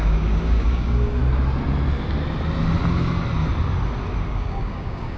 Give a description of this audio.
Tuesday March 17 2020. Walking in San Salvario district in the evening, including discard of plastic waste, one week after emergency disposition due to the epidemic of COVID19. Start at 8:55 p.m. end at 9:01 p.m. duration of recording 26'16'', The entire path is associated with a synchronized GPS track recorded in the (kml, gpx, kmz) files downloadable here: